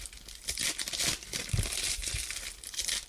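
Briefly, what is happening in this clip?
Foil trading-card pack wrappers crinkling and tearing as packs are ripped open and handled.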